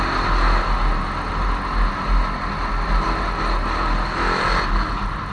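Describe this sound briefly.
Motorcycle engine running at low road speed, heard from the bike itself along with road noise, its level rising and falling a little with the throttle.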